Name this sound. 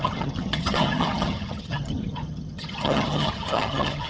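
dog splashing water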